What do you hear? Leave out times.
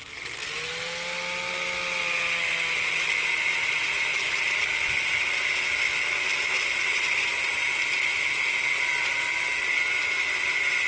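Electric angle grinder cutting into the old metal post of a basketball hoop set in concrete: a high grinding screech over the motor's hum.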